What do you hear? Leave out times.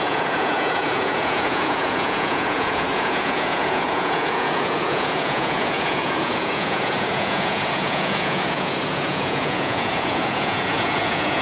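A CSX mixed freight train's cars (tank cars, covered hoppers and boxcars) rolling past close by: a steady rumble and clatter of steel wheels on the rails.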